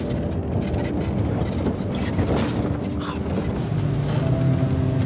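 A 4x4 off-road vehicle's engine running as it drives along a dirt track.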